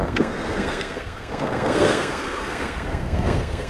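Water rushing along a sailing yacht's hull as it moves under sail, with wind rumbling on the microphone. The water noise grows louder for a moment about two seconds in.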